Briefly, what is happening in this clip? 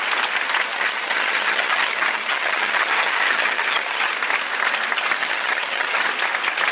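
A large theatre audience applauding: dense, steady hand clapping that holds at an even level throughout.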